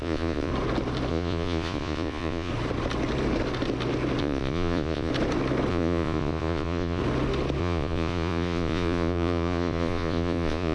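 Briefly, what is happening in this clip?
Yamaha Fascino scooter's single-cylinder engine running under way, its pitch going up and down over and over as the throttle changes, with wind rumbling on the microphone.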